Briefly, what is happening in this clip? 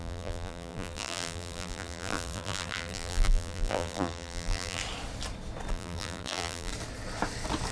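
Foil-wrapped trading card packs being handled and set down into stacks: crinkling foil with irregular sharp taps and clicks, and a few soft low thumps as packs land on the table.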